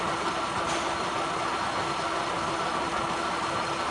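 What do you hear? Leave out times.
Gear hobbing machine running steadily as its hob cuts teeth into a bronze worm wheel: an even mechanical noise with a constant hum.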